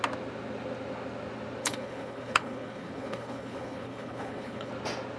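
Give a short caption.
Scattered sharp plastic clicks and taps from a Panasonic 5.8 GHz cordless phone handset being handled and worked at to pry its case apart, about nine in all.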